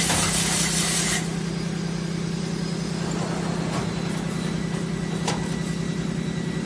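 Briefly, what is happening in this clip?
LS-A6 fully automatic bottle blow moulding machine running: a steady machine hum.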